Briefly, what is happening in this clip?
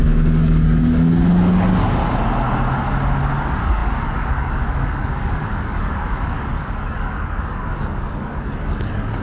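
Cars driving past on a street.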